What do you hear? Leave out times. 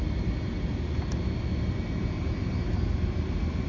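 Boeing 757-200's jet engines at taxi power heard from inside the cabin over the wing: a steady low rumble with faint, steady high tones, with no spool-up as the airliner taxis.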